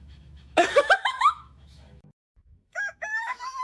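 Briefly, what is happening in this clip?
Tabby kitten meowing.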